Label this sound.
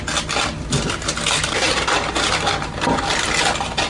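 baking paper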